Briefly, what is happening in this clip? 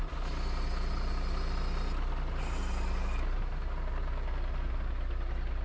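MAN truck's diesel engine running steadily while it powers a Hiab 102 loader crane during pallet unloading.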